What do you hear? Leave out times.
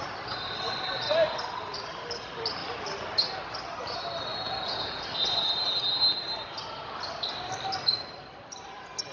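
Indoor basketball game: basketballs bouncing on the court floor, repeated short high-pitched sneaker squeaks, and a steady background of voices from players and spectators, all echoing in a large sports hall.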